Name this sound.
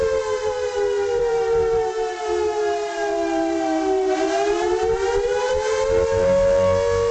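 siren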